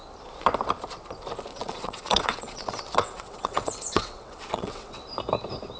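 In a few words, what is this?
stones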